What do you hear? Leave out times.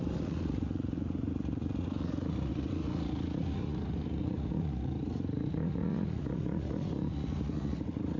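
Dirt bike engine heard from the rider's helmet while riding, revving up and down again and again as the throttle is opened and closed over rough ground.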